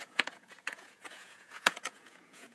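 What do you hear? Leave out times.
Cardboard DVD box sleeve being handled and pried open by hand: scattered taps, clicks and scraping rustles of the card.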